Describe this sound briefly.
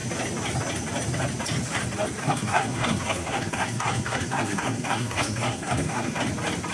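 CNC knife pleating machine running on filter media: a rapid, even clatter of the pleating knives over a steady mechanical hum and hiss of the production line.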